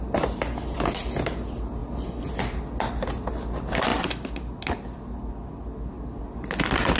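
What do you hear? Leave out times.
Plastic packaging and paper crinkling and rustling in irregular bursts, with light clicks and knocks as small robot-kit parts are handled in a clear plastic storage box.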